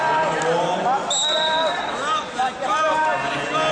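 Overlapping voices of coaches and spectators calling out in a large, echoing gym hall.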